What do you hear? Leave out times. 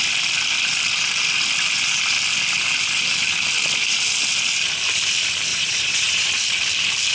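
Tomato halves frying in hot oil in a wide pan.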